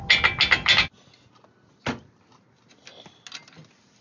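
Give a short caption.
Steel hand tools (sockets, extension and wrench) clinking and rattling against each other and the hub in several short runs of quick metallic clicks, some with a ringing note.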